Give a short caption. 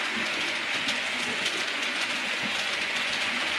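A 4mm-scale (OO gauge) model train running past on the layout: a steady whir of its wheels and motor on the rails, with many small clicks as the wheels cross the rail joints.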